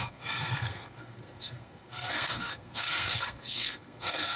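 Sharpie marker tip rubbing across paper in short drawing strokes, about six of them, with a pause of about a second after the first two.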